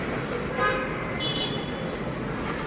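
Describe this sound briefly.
Steady road traffic noise with several short vehicle horn honks over the first two-thirds.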